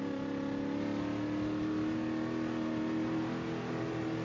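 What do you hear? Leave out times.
Off-road buggy's engine running under throttle on a dirt track.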